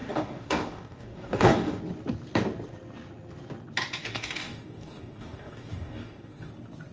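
Kitchen things being handled at the counter: a few separate knocks and clunks, the loudest about one and a half seconds in, then a short, quick rattle about four seconds in.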